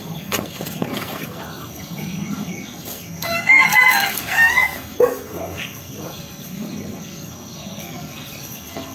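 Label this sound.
aluminium foil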